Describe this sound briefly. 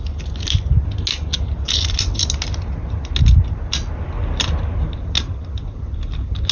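Irregular small plastic clicks and snaps from a Transformers ambulance toy's joints and panels being folded by hand, as it is changed from robot into vehicle.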